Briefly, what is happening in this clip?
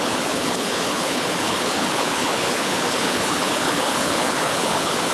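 Mountain creek water rushing steadily over rocks.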